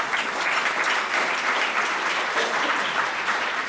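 Audience applauding: many people clapping at once in a large hall.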